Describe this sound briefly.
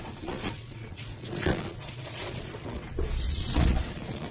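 Plastic trading-card pack wrapper crinkling and tearing, with scattered light clicks and taps as cards are handled, over a low steady hum.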